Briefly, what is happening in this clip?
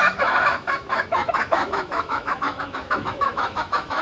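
Animal calls in bouts of quick chattering pulses.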